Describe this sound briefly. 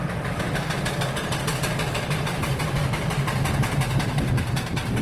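Steam road engine working up a hill.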